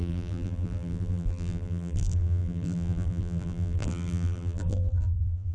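A steady low rumble with a few light metallic clinks as an adjustable wrench is handled and set onto a fitting in a bus engine bay.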